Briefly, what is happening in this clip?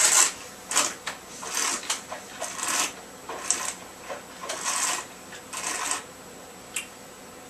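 A wine taster slurping air through a mouthful of white wine to aerate it.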